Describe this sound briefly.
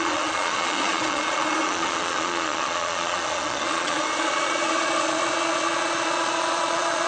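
Hoover Turbomaster upright vacuum cleaner running steadily with a whining motor tone.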